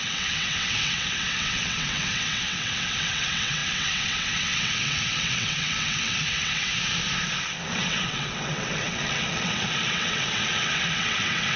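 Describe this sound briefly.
Freefall wind rushing over the jumper's camera microphone during wingsuit flight: a loud, steady rush.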